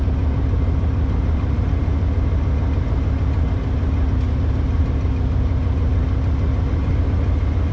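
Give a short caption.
A car engine idling steadily, a continuous low hum, from the running vehicle used to jump-start a dead battery.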